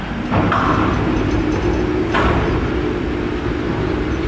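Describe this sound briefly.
Rhaetian Railway Ge 6/6 II electric locomotive at the depot turntable.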